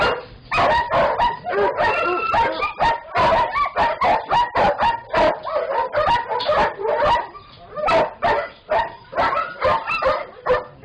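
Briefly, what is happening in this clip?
Dogs in shelter kennels barking and yelping, many calls overlapping without a break.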